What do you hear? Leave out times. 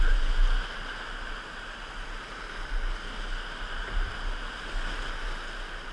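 Whitewater rapids rushing and splashing right around a kayak, with a low buffeting rumble that swells and fades as the boat runs through the waves. A few sharp knocks and splashes stand out along the way.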